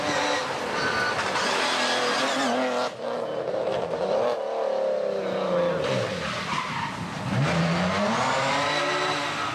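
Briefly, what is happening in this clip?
Rally car engines at full throttle.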